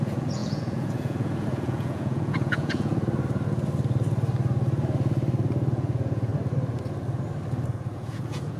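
A motor engine running steadily with a low hum that eases off after about seven seconds. A brief high chirp sounds near the start, and a few faint clicks come around three seconds in.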